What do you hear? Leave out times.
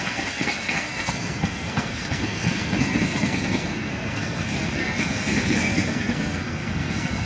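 Freight cars of a Norfolk Southern train rolling past.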